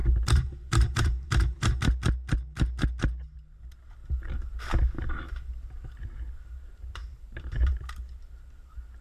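A rapid run of sharp snaps, about four a second for some three seconds, then two shorter clusters later on, over a steady low rumble.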